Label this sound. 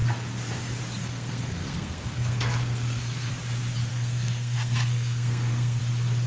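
hum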